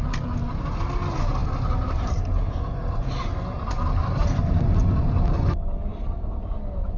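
Electric motor and geared drivetrain of a 1/10-scale Traxxas TRX-4 RC rock crawler running over rocks, its pitch rising and falling with the throttle, over a deep rumble.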